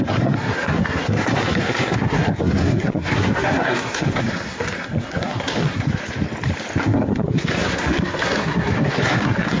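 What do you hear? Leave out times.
Mountain bike descending a dirt singletrack at speed: tyres rolling over dirt and leaves, and the Canyon Spectral 125 rattling and knocking irregularly over bumps, with wind buffeting the camera microphone.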